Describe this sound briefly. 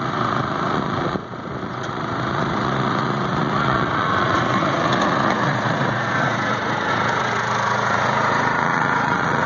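New Holland zero-turn riding mower's engine running steadily as the mower is driven.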